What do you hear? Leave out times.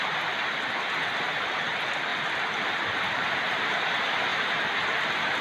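Heavy downpour: rain falling in a steady, dense hiss.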